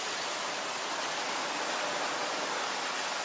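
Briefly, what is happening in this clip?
Fire hose streams spraying water onto rubble and splashing: a steady rushing hiss.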